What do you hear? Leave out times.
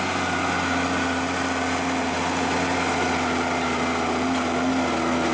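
Deutz-Fahr tractor's diesel engine running steadily under load as it pulls a disc harrow through stubble, growing slowly louder as it comes closer.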